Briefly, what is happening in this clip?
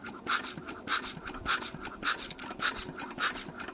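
Diesel generator engine being hand-cranked without firing.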